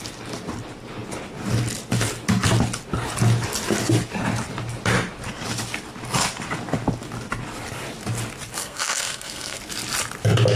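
Bubble wrap crinkling and a cardboard box being handled as a taped parcel is cut open with scissors, with a few sharp clicks about halfway through and a louder rustle near the end.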